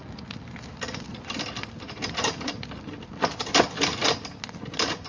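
Fire crackling among leafy plants and debris: a run of irregular sharp snaps and pops, thickest from about half a second in until near the end.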